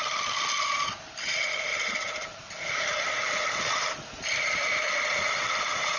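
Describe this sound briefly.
A wood lathe turning a workpiece while a turning tool cuts the spinning wood with a steady scraping, rasping sound.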